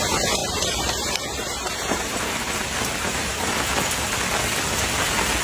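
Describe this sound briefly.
Coarse volcanic ash and cinders from Etna falling and pattering steadily on pavement and rooftops, a dense patter like heavy rain.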